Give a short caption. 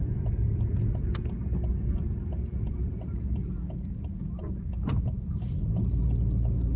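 Steady low rumble of a car's engine and road noise heard inside the cabin while driving slowly.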